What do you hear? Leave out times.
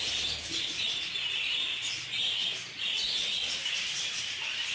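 A flock of budgerigars chattering steadily, many birds at once.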